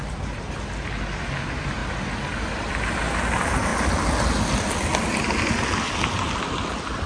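A vehicle passing by: its noise swells to a peak about midway, then fades away.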